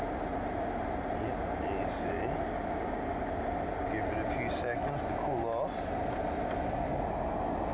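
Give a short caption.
Climate-control blower running steadily on AC inside the cabin of a 2000 Jaguar XJ8, over the low steady sound of its V8 engine.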